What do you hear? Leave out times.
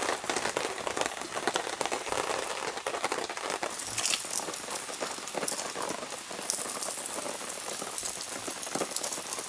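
Steady rain pattering on a tent, a dense crackle of many small drops.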